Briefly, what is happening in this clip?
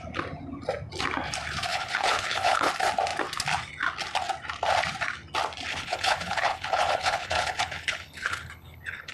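Crushed, refrozen ice being chewed close to the microphone.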